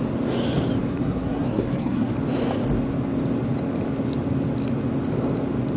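Small bell inside a pink toy mouse on a string jingling faintly in short bursts, about half a dozen times, as a cat bats at it, over a steady low hum.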